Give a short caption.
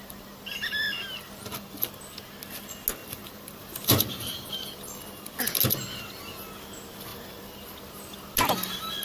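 Hand tools clanking against the sheet-metal roof and a small metal patch piece: about six sharp, separate metallic knocks with pauses between them.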